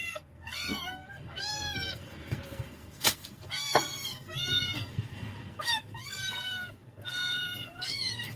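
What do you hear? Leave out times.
Domestic cats meowing over and over, many short rising-and-falling calls that sometimes overlap, begging for food as their bowls are filled.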